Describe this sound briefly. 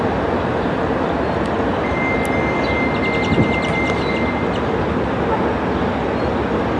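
A train passing close by, with a steady rumble and rush of wheels on rail.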